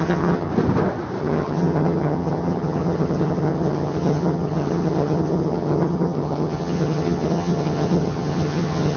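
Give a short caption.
Heavy rain falling with continuous, rolling thunder rumbling through it.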